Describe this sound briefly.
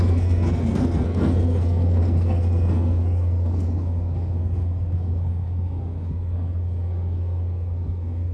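Diesel locomotive passing and moving away, its engine running and the train rattling, fading slowly.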